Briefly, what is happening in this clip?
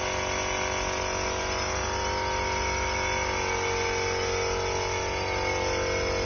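Shrink-film packaging machinery running steadily: a continuous motor and fan hum with a high whine.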